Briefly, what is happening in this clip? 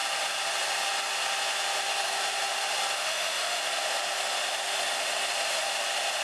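Spindle of a Raketa 5-axis CNC router running at high speed as a conical bit mills a water-cooled block of stone: a steady, high-pitched whine over cutting hiss.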